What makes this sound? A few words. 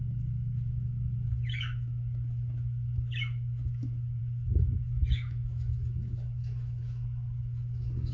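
budgerigar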